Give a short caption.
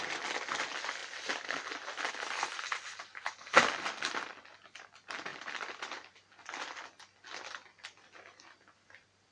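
Potato chip bag crinkling as it is handled and pulled open.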